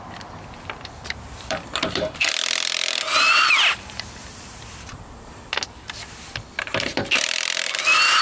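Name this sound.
impact wrench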